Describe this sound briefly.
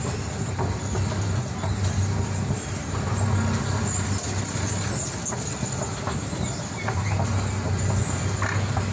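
Escalator running: a steady low hum under a continuous dense rattling clatter, from an escalator whose handrail chain is broken.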